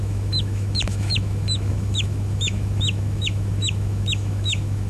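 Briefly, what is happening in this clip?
Five-day-old budgerigar chick peeping.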